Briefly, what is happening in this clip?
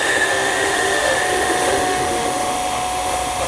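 Sieg C3 mini metal lathe running, a carbide-insert tool turning down a cold rolled mild steel rod. The motor and cutting noise is steady, with a few abrupt shifts in tone as the cut changes.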